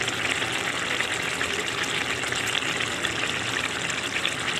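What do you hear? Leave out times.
Meat and potato stew cooking in a pot, giving a steady sizzling, bubbling hiss.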